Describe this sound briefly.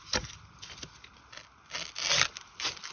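Dry, burnt bamboo litter and ash crackling and rustling, with irregular sharp snaps and clicks as someone moves about inside a bamboo clump.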